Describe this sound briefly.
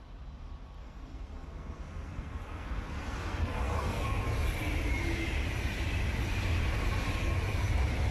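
A red Rhaetian Railway electric locomotive with passenger coaches passing close by at speed.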